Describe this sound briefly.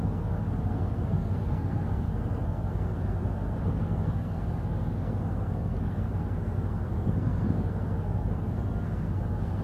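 Steady low diesel hum from the berthed car ferry Akashia, with several even low tones.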